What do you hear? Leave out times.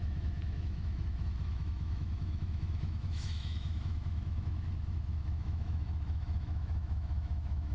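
CSX GE ES44DC diesel-electric locomotives with GEVO V12 engines pulling a long train past close by: a loud, steady low rumble.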